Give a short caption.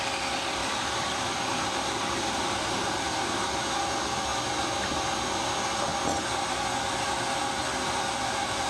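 Einhell TC-BJ 900 biscuit joiner running while it cuts a groove along a wooden board, with a shop vacuum drawing dust from it through a hose.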